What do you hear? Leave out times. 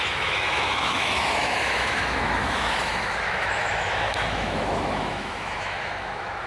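A vehicle passing by.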